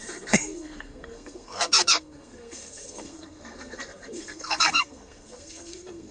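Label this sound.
parakeet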